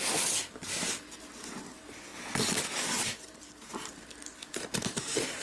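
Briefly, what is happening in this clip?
Knife slicing through packing tape on a cardboard box, in several long swishes, amid crinkling, scraping and sharp knocks as the box is handled.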